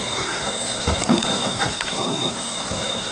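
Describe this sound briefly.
Insects buzzing in a steady high drone.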